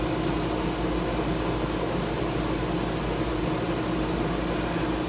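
Steady machine hum with a constant low tone, unchanging throughout.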